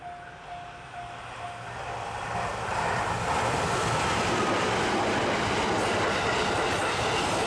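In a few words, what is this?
electric train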